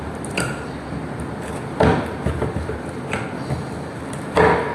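Sharp plastic clicks and snaps as a spiked plastic piercing tool is pressed down onto a sealed buffer cartridge, punching open the seal over its wells: two loud clicks about 2 and 4.3 seconds in, with fainter ones before each.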